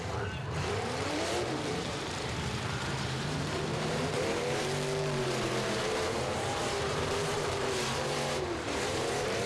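Several eight-cylinder demolition derby cars running and revving together, engine pitch repeatedly rising and falling as they accelerate and back off.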